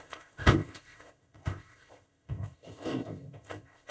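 Plastic body shell of a Redcat Piranha TR10 RC buggy being set onto its chassis and pressed down: a sharp plastic knock about two-thirds of a second in, then a few softer knocks and clatters.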